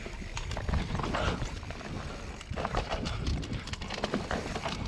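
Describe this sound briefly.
Enduro mountain bike riding down a rocky dirt singletrack: tyres rolling and crunching over dirt and stones, with the bike rattling and knocking in an irregular clatter over the bumps.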